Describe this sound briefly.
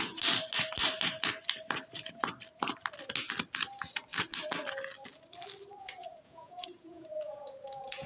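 A plastic-wrapped Fun & Joy chocolate egg crinkling and crackling in the fingers as its wrapper is torn and its foil lid peeled back. The crackles come in irregular bursts.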